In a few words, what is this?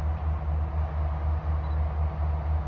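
diesel locomotive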